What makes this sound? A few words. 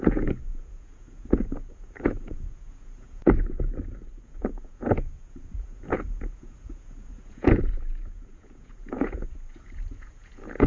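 waves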